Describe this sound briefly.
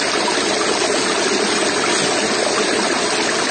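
Waterfall and its stream running steadily, an even, unbroken rush of water.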